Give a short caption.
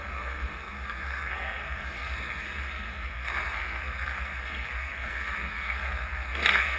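Ice hockey play on an indoor rink: a steady low rumble under a wash of skates scraping the ice, with several sharp knocks of puck or stick.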